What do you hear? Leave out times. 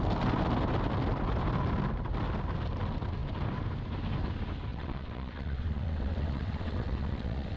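Trail motorcycle engine running steadily while riding a dirt track, with wind rushing over a helmet-mounted microphone.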